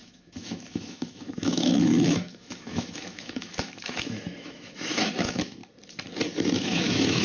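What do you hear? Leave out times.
Folding pocket knife slicing through packing tape and cardboard on a shipping box, with rasping cuts, crinkling tape and small clicks.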